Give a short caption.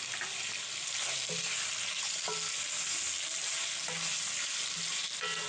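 Keema (minced meat) sizzling in oil in a pan while a spoon stirs and scrapes it, with short scraping strokes now and then.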